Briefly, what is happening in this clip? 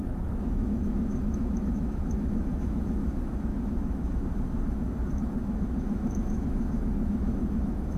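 A vehicle driving on a dirt road, heard from inside the cab: a steady, even rumble of engine and road noise.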